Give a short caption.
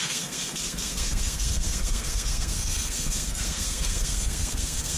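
A dye-soaked cloth rubbed back and forth over the bare maple top of a guitar body in quick strokes, wiping on a light blue dye base coat.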